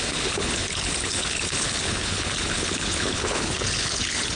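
Venison stock poured from a glass jar into a skillet of vegetables over a campfire: a steady pouring trickle with scattered light crackles.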